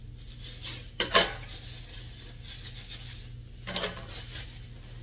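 Plastic bubble-wrap packaging rustling and crinkling as small turbine parts are unwrapped by hand, with a sharp click a little over a second in and a softer one near four seconds.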